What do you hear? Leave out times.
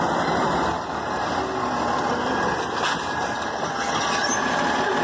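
Automated side-loading garbage truck working at the curb: engine running while its hydraulic arm lifts a wheeled trash cart, tips it into the hopper and sets it back down.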